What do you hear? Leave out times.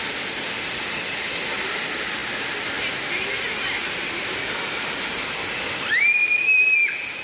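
Steady rush of water-play fountains spraying and splashing.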